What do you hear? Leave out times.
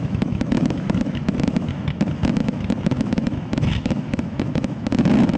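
Daytime sanseverese-style fireworks battery firing: a dense, rapid, continuous run of aerial bangs and crackling bursts.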